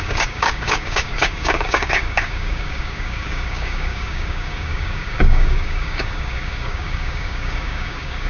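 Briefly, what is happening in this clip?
A tarot deck being shuffled by hand.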